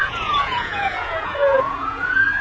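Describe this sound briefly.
Police siren wailing.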